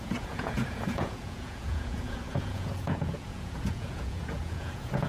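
Scattered sharp knocks and clicks, the loudest about two and a half seconds in, as a suction hose is worked in the rear differential's fill hole to draw out the last of the old gear oil, with a faint low hum underneath from about one and a half to four and a half seconds in.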